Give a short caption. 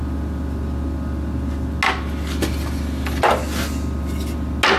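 Blacksmith's hammer striking steel on an anvil while forging a knife.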